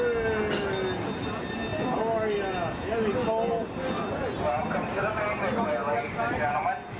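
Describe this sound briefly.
Park train rolling slowly with scattered clicks from its wheels and cars, under the loud, overlapping chatter and calls of many people close by.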